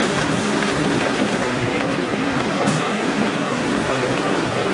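Live steam model train running in a large hall: a steady, even noise with a few faint clicks.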